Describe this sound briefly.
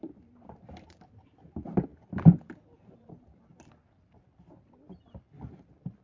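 Goats' hooves knocking, scuffing and stamping on a wooden plank platform as they jostle and butt.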